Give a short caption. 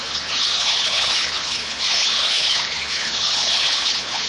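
One-ton-per-hour soybean extruder running under load.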